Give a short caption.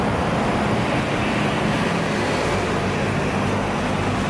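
Jet engines of an Airbus A320-216 airliner (CFM56-5B turbofans) running at taxi power as the aircraft taxis: a loud, steady rushing hum with a low drone underneath.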